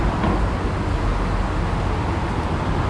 The Stile, Highfield, Southampton, UK - 008 Road noise, footsteps, voices
8 January 2017, 21:37